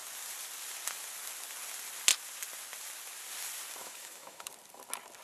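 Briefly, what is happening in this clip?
Hand-held sparklers fizzing.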